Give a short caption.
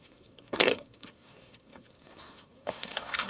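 Handling noise from a brush draft-excluder strip with an aluminium backing being worked by hand on a workbench.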